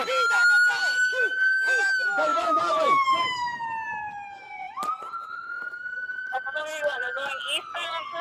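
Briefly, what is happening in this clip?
Police car siren wailing.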